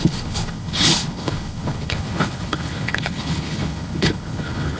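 Felt-tip marker writing on paper: faint short strokes as letters are finished and then underlined, with one sharper tap about four seconds in.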